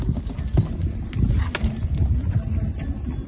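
Horse cantering on sand arena footing, its hoofbeats coming in a running rhythm, with a sharp click about half a second in.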